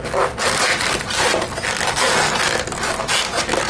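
Inflated latex 260 modelling balloon rubbing and squeaking in the hands in an irregular run as a bubble is twisted and locked into place.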